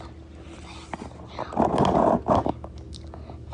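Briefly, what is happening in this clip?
A girl whispering close to the microphone, with small soft clicks and mouth sounds between the whispers.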